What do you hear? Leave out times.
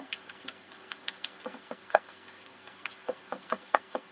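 Hands mixing finger millet and wheat grain together in a bowl.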